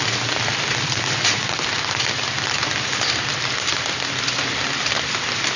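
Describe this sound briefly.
Steady rain falling, with the ticks of many single drops striking close by.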